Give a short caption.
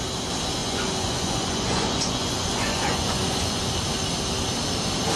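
Mazak Quick Turn Nexus 200-II MSY CNC turning centre running and cutting: a loud, steady mechanical noise with a high steady whine.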